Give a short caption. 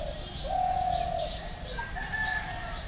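Birds calling.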